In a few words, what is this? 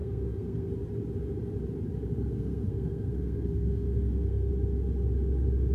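rumble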